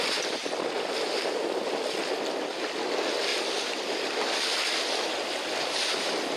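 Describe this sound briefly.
Wind on the microphone over the wash and slap of choppy sea water around a small boat.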